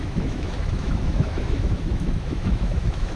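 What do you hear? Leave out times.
Wind buffeting the microphone: a heavy, uneven low rumble with no break.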